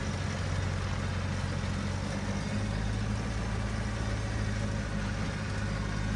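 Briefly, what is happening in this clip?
Small farm tractor's engine running steadily while the tractor drives along, heard close up from the driver's seat.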